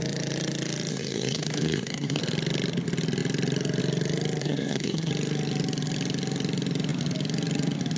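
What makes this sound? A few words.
motorcycle engine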